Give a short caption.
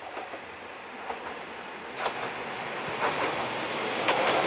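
Kanto Railway KiHa 532 single-car diesel railcar approaching and passing close by.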